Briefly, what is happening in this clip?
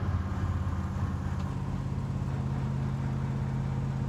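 Ford 351 Windsor V8 of a 1965 Galaxie 500 running under way, heard from inside the cabin along with road noise.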